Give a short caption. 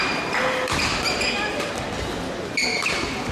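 Badminton rally in a large, echoing sports hall: repeated sharp racket strikes on the shuttlecock and short shoe squeaks on the court floor, with voices from around the hall.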